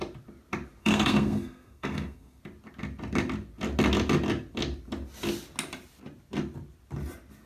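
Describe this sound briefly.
A bare hacksaw blade sawing into the corroded metal crossbar of a bathtub drain strainer, cutting a notch for a screwdriver to bite into so the stuck drain can be turned out.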